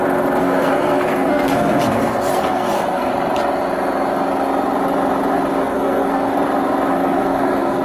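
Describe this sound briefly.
Home-built Bedini-style pulse motor generator running: a steady mechanical whir with several constant humming tones.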